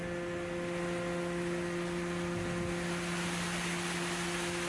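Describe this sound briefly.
Lock gate's drive machinery humming steadily as the gate swings open.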